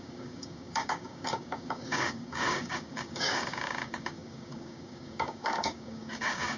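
Hand screwdriver and metal hinge bracket being worked against a cabinet: scattered sharp clicks, loudest about a second in and in a quick cluster near the end, with short scrapes between them.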